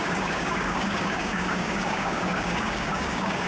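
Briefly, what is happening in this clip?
Heavy rain falling steadily on garden trees, shrubs and roofs: an even hiss of rain with many individual drops ticking through it.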